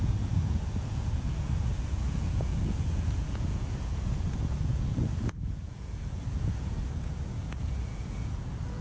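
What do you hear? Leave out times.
Steady low rumble of wind buffeting the microphone, mixed with road traffic in the background.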